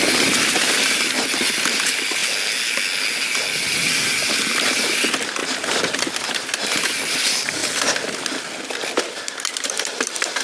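YT Jeffsy 27 full-suspension mountain bike rolling fast along dirt singletrack: a steady hiss of tyre and wind noise for the first half, then a run of sharp, irregular clicks and rattles from the bike over the rough ground.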